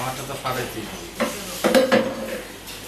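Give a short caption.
Sharp knocks and metallic clinks of a coconut being struck to crack it open over a stainless steel bowl.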